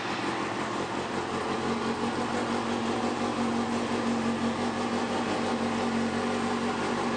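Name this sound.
motorcycle engine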